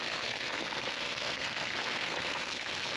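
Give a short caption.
Two whole red snappers deep-frying in hot coconut oil: steady sizzling and crackling.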